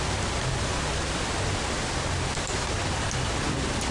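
A few faint computer keyboard clicks, mostly in the second half, over a steady microphone hiss and low hum.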